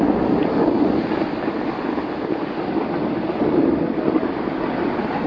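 Steady rush of wind on the microphone, with skis sliding over packed snow while skiing down a piste.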